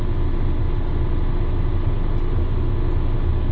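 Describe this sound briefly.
Scania L94IB bus's DC09 five-cylinder diesel and ZF Ecomat automatic gearbox heard from inside the passenger cabin.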